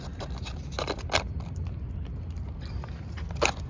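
Cat eating chunks of wet cat food, with a few sharp clicks of chewing and of the foil food pouch being squeezed, over a low steady rumble.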